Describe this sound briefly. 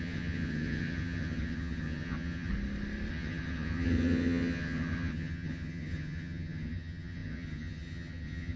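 ATV engine running on a trail, revving up and down with the throttle.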